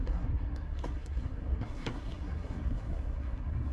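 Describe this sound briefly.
Shinkansen bullet train heard from inside the passenger car: a steady low rumble of the train running on the track.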